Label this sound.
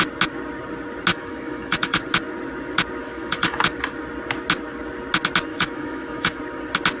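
monitor buttons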